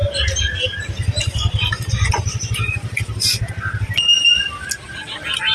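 Two people eating rice and curries with their bare hands: quiet chewing, lip smacks and small scattered clicks of fingers working food on a banana leaf.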